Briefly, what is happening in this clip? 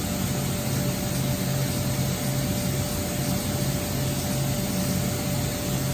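WFL M35G Millturn CNC turning center running inside its enclosure: a steady hiss over a constant low hum and a thin steady tone.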